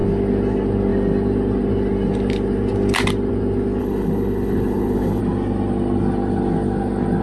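A steady low hum with one sharp click about three seconds in, and a fainter click shortly before it.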